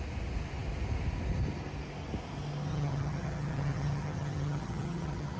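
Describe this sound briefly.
Road traffic passing close by: a steady rumble of cars and buses.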